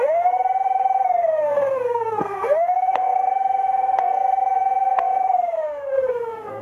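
Flywheel motors of the Dualstage Swordfish, a two-stage flywheel Nerf blaster, revving. The whine jumps to a steady high pitch, holds, and slowly winds down. This happens twice, with a few sharp clicks while the wheels spin the second time and a short blip of the motors near the end.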